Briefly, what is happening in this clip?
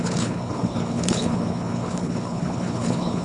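African spurred (sulcata) tortoise grazing on clover.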